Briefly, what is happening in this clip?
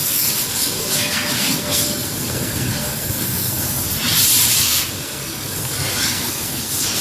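Steady factory machine hum.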